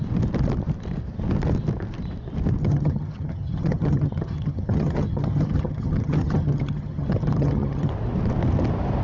berlin: reuterstraße - walking the bags: walking bag #0016 by walking hensch
walking the bags
Berlin, Germany, 1 July 2008, 14:43